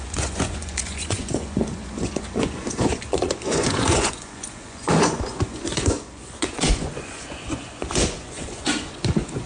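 A cardboard shipping box being opened by hand: packing tape slit and torn, cardboard flaps rustling and knocking, and a bunch of keys jangling. The loudest moments are a couple of sharp tearing crackles about three and a half and four and a half seconds in.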